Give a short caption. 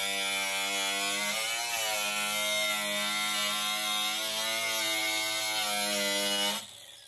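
Cordless angle grinder with a cut-off wheel slicing through galvanized sheet-metal cabinet panel, a steady high whine that sags in pitch a couple of times as the wheel bites.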